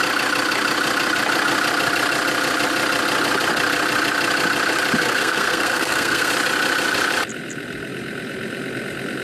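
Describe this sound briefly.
Land Rover Defender Td5's five-cylinder turbodiesel engine running at low revs with a steady whine as the vehicle crawls slowly over a rough off-road track.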